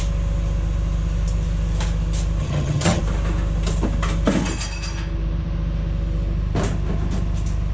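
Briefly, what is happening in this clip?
Steady low engine drone, like an idling vehicle, under scattered knocks of wood and metal being handled.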